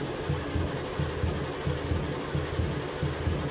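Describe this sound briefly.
HMMWV's 6.2-litre V8 diesel on its first start attempt after restoration.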